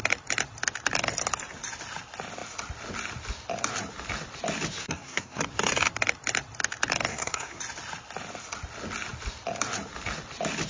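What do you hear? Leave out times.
Fillet knife cutting and scraping through sockeye salmon on a wet cleaning table, with many irregular clicks and scrapes as the fish are handled.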